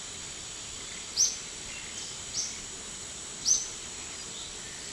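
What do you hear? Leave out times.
Tropical forest ambience: a steady high insect hum.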